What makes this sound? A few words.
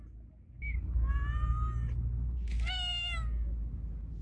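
cat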